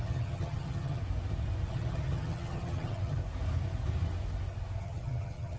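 Dump truck's diesel engine running steadily with a low rumble while the hydraulic hoist raises the loaded bed to tip out soil.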